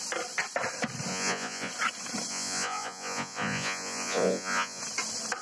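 Long metal spatula scraping and knocking irregularly against a large aluminium pot as a big batch of mutton curry is stirred, over a steady hiss from the hot curry.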